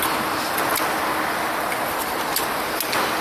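A few sharp plastic clicks and taps from hands handling the chassis of an HSP Brontosaurus RC truck, over steady outdoor background noise.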